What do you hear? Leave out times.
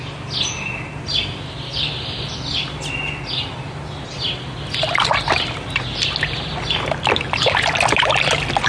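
Small birds chirp repeatedly over a steady low hum.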